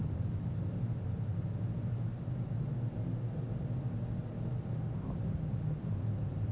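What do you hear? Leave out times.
Speedboat under way at speed: its engine running with a steady low drone, mixed with the rush of water from the hull and wake.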